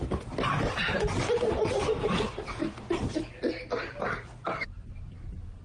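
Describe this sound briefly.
Young calico cat crying at a hand held over it: a short, slightly falling meow.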